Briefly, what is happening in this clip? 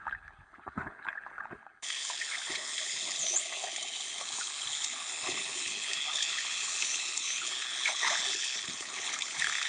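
Wild dolphins heard underwater.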